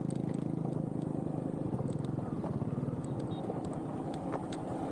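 Small motorbike engine running at low revs, with a steady low pulse, as it picks its way down a rocky dirt track, with loose stones clicking and knocking under the tyres now and then.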